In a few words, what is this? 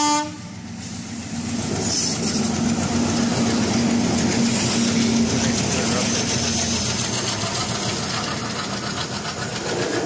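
train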